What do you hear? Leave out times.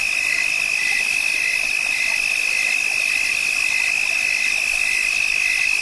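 Steady night chorus of insects and frogs.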